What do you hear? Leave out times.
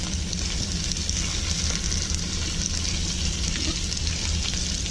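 Olive oil, fresh garlic and shallots sizzling steadily in a hot stainless steel frying pan as seasoned fish fillets are laid in on top.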